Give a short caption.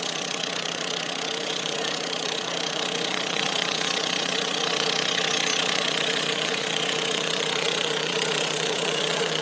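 Modified garden tractor engine running hard and steady under load as it drags a stoneboat sled, its pitch holding level while it grows gradually louder.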